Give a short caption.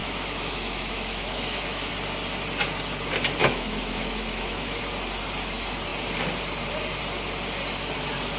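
Backhoe loader's diesel engine running steadily while the backhoe digs.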